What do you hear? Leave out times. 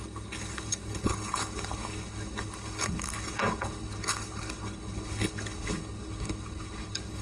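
Hands handling and opening a small plastic case close to the microphone.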